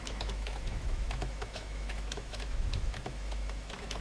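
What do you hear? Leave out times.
Typing on a computer keyboard.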